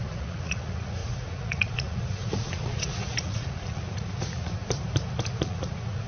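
Outdoor background ambience: a steady low rumble with scattered short clicks and ticks.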